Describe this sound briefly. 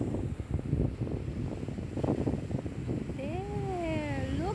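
Wind buffeting a phone's microphone on a beach, a loud, rough rumble with crackles from the phone being handled and turned.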